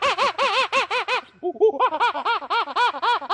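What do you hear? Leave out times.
A man doing a vocal imitation of a monkey call.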